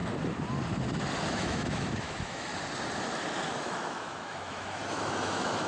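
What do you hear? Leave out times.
Small lake waves lapping and washing up onto a sandy beach.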